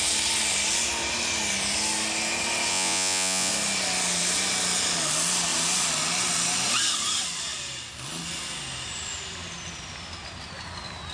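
Super stock pulling tractor's turbocharged diesel engine at full power under load, its note wavering up and down. About seven seconds in it flares briefly and is shut down, and a high turbo whine then winds down in one long falling glide.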